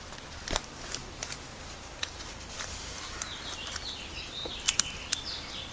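Scattered light clicks and knocks of suspension parts being handled as a metal sleeve is pressed into a greased polyurethane control-arm bushing by gloved hands, with faint high chirps in the background.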